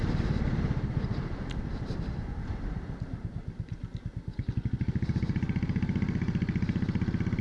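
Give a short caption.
Royal Enfield Meteor 350's single-cylinder engine running as the motorcycle is ridden, its exhaust pulsing evenly.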